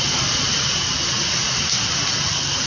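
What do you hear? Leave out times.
Steady outdoor background noise: a low rumble under a bright, even high hiss.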